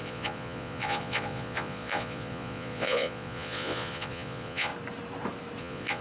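Sharp metal clicks and clinks of snap ring pliers and a steel snap ring against a truck's front wheel hub and spindle parts as the ring is fitted. About a dozen separate ticks, spread irregularly, the loudest a short rattle about two and a half seconds in.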